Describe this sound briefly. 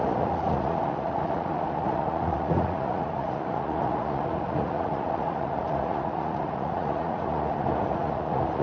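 Steady engine and road noise heard inside a moving intercity coach cabin.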